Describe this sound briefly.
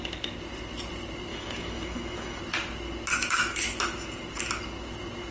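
Light clicks and taps of small plastic and metal parts being handled as a sheet-metal screw and a plastic lantern base are lined up under a drill.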